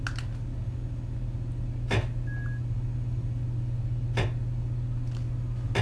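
Computer mouse button clicks, four of them about two seconds apart, over a steady low electrical hum, with a faint short beep after the second click.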